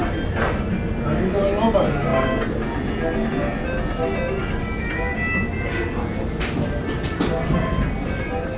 recorded on night ferry trelleborg - travemuende, august 10 to 11, 2008.